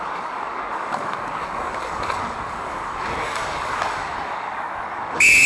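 Ice hockey referee's whistle blown once, a short, very loud blast close to the microphone near the end, stopping play as the goalie covers the puck.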